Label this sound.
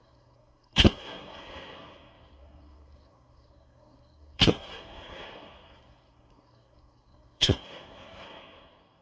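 rifle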